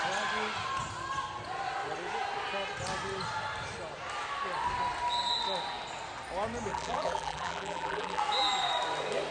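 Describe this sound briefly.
Indoor volleyball match: players and spectators shouting and cheering, the ball thudding off hands and arms, and several short high referee's whistle blasts spread across the stretch, all echoing in a large gym.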